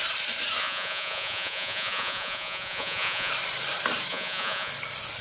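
Green peas in a thick tomato masala sizzling in a pressure cooker while a spatula stirs them around the pot.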